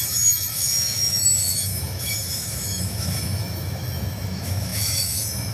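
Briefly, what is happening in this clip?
Container wagons of a TasRail freight train rolling past, their steel wheels squealing high-pitched against the rail over a steady low rumble.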